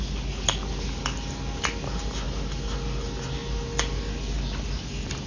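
Close-up eating sounds: about half a dozen sharp, wet clicks and smacks from the mouth and fingers as dripping cooked greens are lifted from broth and eaten by hand.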